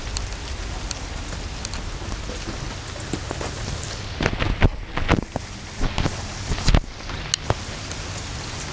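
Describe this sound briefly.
Steady rain falling, heard as an even hiss.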